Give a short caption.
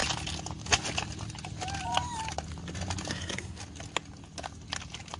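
Rhesus macaques foraging on stony ground: scattered rustling, crunching clicks of stones and food being handled, and a few short arched coo calls.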